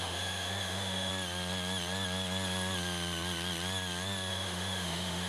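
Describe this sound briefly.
Small petrol engine of a CY80 walk-behind power tiller running steadily under load as its rotary tines dig through dry soil clods. The engine note wavers up and down continuously as the tines bite.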